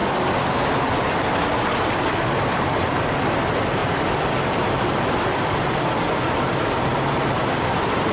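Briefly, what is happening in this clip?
Semi-truck diesel engine running as the tractor-trailer backs slowly into a parking space: a steady, even noise with a faint low hum underneath.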